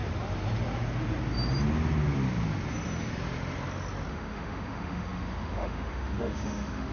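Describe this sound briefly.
Road traffic passing close by on a highway: vehicle engines rising and falling in pitch as they go past, several times over.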